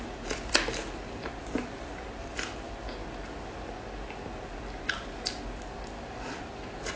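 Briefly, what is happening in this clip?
Close-up eating of soft matcha cream cake: chewing with scattered wet mouth clicks and smacks.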